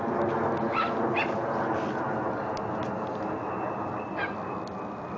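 Dogs playing rough, giving a few short high yips: two about half a second in and one near the end, over a steady background noise.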